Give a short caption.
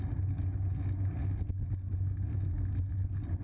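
Steady, loud rumbling drone of wind and road vibration picked up by a seat-mounted GoPro Hero 2 in its housing on a moving bicycle.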